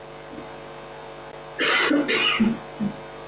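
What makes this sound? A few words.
cough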